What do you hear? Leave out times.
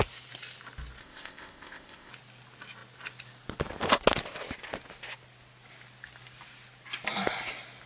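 Electrical crackling and sharp pops from a faulty GoolRC 60A brushless speed controller (ESC) that is burning.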